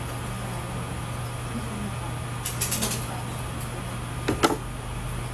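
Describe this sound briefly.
Steady low room hum throughout. A pen draws curved lines on paper over it.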